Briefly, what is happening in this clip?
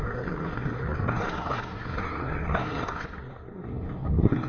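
Wind buffeting the microphone and water rushing and splashing around the stern of a moving boat, rising and falling in gusts.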